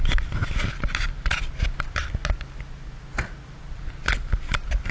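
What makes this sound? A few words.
ute engine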